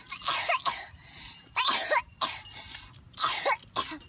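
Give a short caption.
A young boy coughing.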